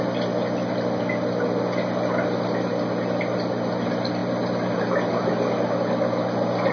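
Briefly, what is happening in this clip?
Aquarium filter pump running steadily: a continuous water trickle over a low electric hum.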